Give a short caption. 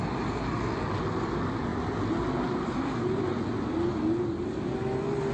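Several BRISCA F1 stock cars' V8 engines running flat out in a race, a steady engine drone whose pitch rises and falls as the cars lap the track and pass.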